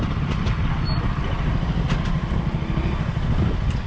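KTM motorcycle engine running steadily as the bike rides along, a continuous low rumble.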